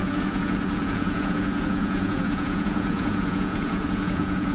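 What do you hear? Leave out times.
Diesel engines of heavy road-resurfacing machinery running steadily.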